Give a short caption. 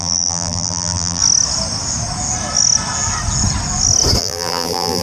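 Crickets trilling in a steady high pitch.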